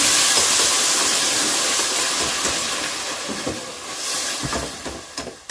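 Tomato sauce sizzling in a hot pot of fried sausage and onion, the hiss slowly dying down as the sauce cools the pan. Near the end a spoon stirring the sauce scrapes and knocks against the pot a few times.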